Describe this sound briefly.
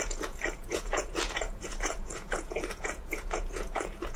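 Close-miked chewing of food, a steady run of crunchy bites and mouth sounds.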